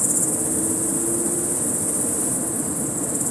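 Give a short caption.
Cicadas singing in an intense, dense chorus, a continuous high-pitched buzz that swells and drops in level a few times.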